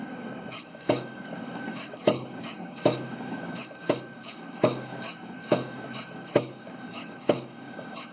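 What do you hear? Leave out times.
Eggbot egg-drawing plotter running as it draws on an egg with a pen: a faint steady motor whine.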